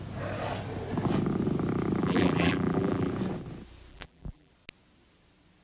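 New Zealand (Hooker's) sea lion giving a low, pulsing rumble. About four seconds in it cuts off abruptly, and a few sharp clicks follow before only faint tape hiss remains.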